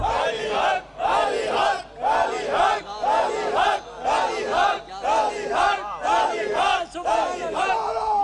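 Shouted religious slogans: a man calling out over the microphone with a crowd shouting back, in a quick, even rhythm of about one to two shouts a second that breaks off about eight seconds in.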